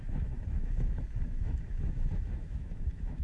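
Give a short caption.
Mountain bike riding fast downhill on a dirt trail, heard from a camera on the rider: a steady low rumble of tyres and wind on the microphone, with constant rattling and clicking from the bike over the bumps.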